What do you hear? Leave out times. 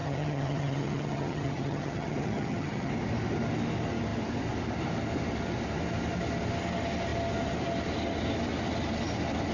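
Amtrak Amfleet passenger cars rolling past close by: a steady rumble of steel wheels on the rails, with a low hum in it that drifts slightly up and down.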